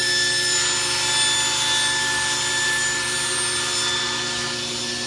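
Table saw running and ripping a wooden panel: a steady motor whine under the hiss of the blade cutting. The cutting noise eases off somewhat toward the end.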